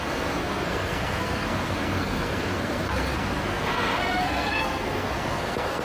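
Steady low rumble of traffic and vehicle engines. Near the end come two sharp metallic clicks as the steel grille door is opened.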